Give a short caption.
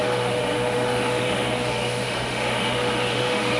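Vintage Ski-Doo snowmobile's two-stroke engine running steadily under way across snow, a constant drone with no change in pitch.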